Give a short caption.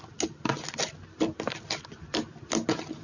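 Thick foamy slime being poked and squeezed by fingers, giving sharp popping clicks as air pockets burst.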